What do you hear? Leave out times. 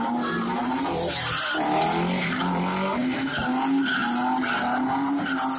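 Drift cars sliding around a roundabout together. Their engines are held at high revs, and the pitch wavers up and down as the throttle is worked, over the screech of tyres spinning and sliding sideways.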